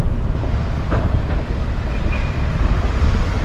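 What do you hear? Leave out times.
Busy city street ambience: a steady rumble of road traffic.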